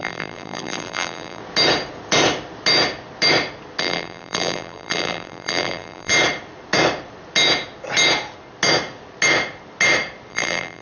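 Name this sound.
hammer on anvil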